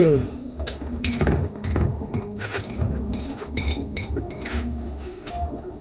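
Metal fork clinking and scraping against a glass plate in scattered, irregular clicks. Right at the start a brief, loud sound drops steeply in pitch.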